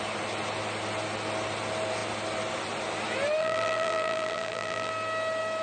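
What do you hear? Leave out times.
Four-sided planer/moulder running, its spindle motors giving a steady whine over a low hum.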